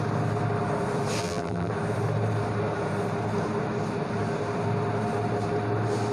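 Steady machine hum, a low drone with two higher steady tones, running under soft rubbing as a cloth wipes a whiteboard clean.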